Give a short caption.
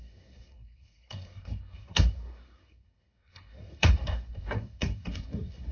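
Knocks and clunks from a Partner K650 cut-off saw being handled and its front handle worked, several sharp knocks in two clusters.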